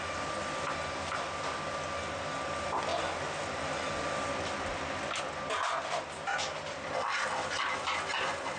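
Restaurant kitchen clatter: sharp knocks and clanks of a knife, board and pan in a quick run during the second half, over the steady hum of the kitchen's ventilation.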